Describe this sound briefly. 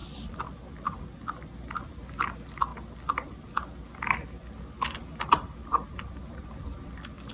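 Golden retriever puppy gnawing on a long, dry dog chew.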